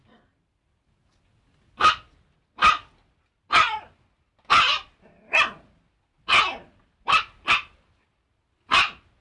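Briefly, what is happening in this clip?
Husky puppy barking.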